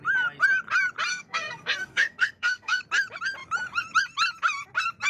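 A litter of pit bull puppies crying together, a rapid, overlapping run of short high yelps, several a second. They cry out at the sight of their mother, wanting to be let out to feed.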